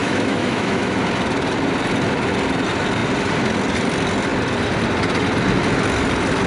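Four-engine go-kart's small single-cylinder engines running hard together, a loud, steady, rough drone as the kart drives uphill through mud.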